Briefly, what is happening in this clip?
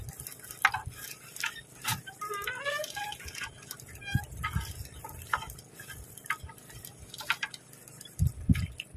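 A wet nylon gill net being hauled by hand over the side of a wooden outrigger boat: scattered clicks, taps and rustles of mesh and hands against the hull, with water dripping off the net.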